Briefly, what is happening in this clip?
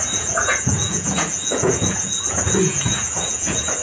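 Crickets chirping in a steady, high, pulsing trill, with faint scattered rustles and light knocks underneath.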